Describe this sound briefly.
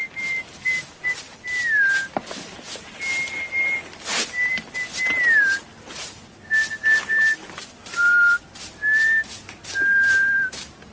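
A man whistling a tune of held notes, a few of them sliding down, over repeated scratchy strokes of a broom sweeping.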